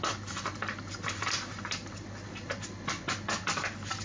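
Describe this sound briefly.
Metal spoon stirring in a ceramic mug, scraping round the inside to dissolve flan powder in a little cold milk. A few sharp clicks of spoon and mug come first.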